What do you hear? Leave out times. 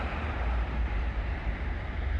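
Wind blowing steadily, with a low rumble of wind buffeting the microphone.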